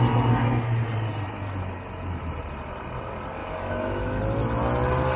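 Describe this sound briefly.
Vintage Ski-Doo Olympic snowmobile's two-stroke engine running under throttle through deep snow.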